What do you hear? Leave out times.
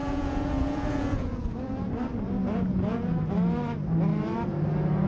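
Legends race car's Yamaha four-cylinder motorcycle engine running at racing speed, heard on board.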